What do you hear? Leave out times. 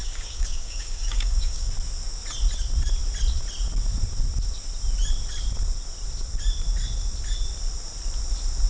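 Marsh ambience: a steady, high insect drone and scattered short bird chirps, over an uneven low rumble that is the loudest part.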